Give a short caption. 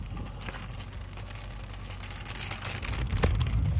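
Kick scooter's small hard wheels rolling over rough asphalt: a steady rumble full of clicks and rattles.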